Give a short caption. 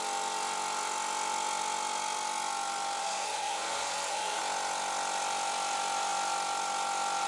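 Steady machine running: an electric motor's even whining hum that holds unchanged throughout.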